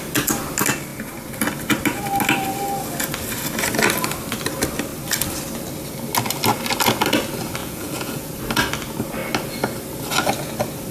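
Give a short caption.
Irregular clicks and taps of a small Phillips screwdriver and screws against the hard plastic underside of an HP Stream Mini desktop as the screws are driven back in.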